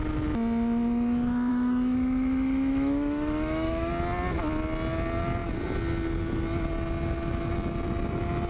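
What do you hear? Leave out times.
Honda CBR600RR inline-four with an aftermarket Toce exhaust, accelerating hard through the gears.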